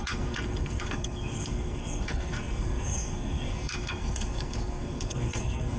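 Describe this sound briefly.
Scattered sharp metal clicks and taps of a wrench being fitted and turned on a Triumph T120 Bonneville's rear-wheel chain adjuster nut, about ten, irregularly spaced. Birds chirp faintly in the background.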